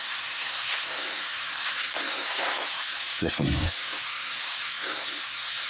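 Steady high-pitched drone of a dusk insect chorus in tropical rainforest, with a few light ticks from movement along the forest path.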